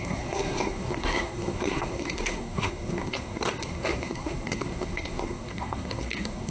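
Close-miked chewing and wet mouth sounds of a person eating mayonnaise-dressed crab stick salad, with many small irregular clicks and smacks. There is one sharper click about six seconds in, and a plastic fork scrapes on a wooden board partway through.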